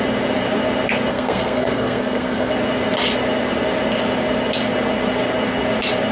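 Plastic baby toys clicking and clacking as they are handled, about six light knocks spread over several seconds, the sharpest about halfway through and near the end, over a steady faint hum.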